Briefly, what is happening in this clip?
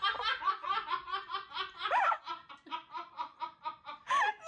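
Hearty laughter in a long run of fast, even ha-ha pulses.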